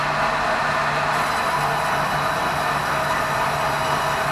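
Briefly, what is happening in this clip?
Sawmill band saw running steadily: a constant mechanical din with a low hum beneath it.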